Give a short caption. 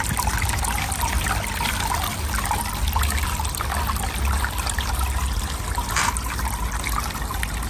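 Water spilling over a stacked-rock cascade and trickling steadily into a whisky-barrel pond.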